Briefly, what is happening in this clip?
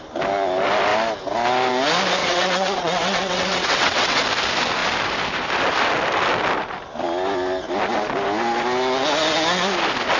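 KTM 85 SX two-stroke motocross bike engine revving hard.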